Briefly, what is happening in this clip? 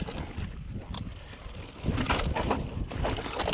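Wind rushing over the microphone as a downhill mountain bike rolls fast over dirt and rocks, with the tyres and frame rattling and knocking irregularly over the rough ground.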